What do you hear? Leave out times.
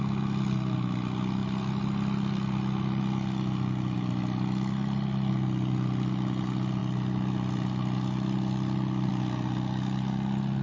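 Tractor engines running steadily, one even, unchanging engine note throughout.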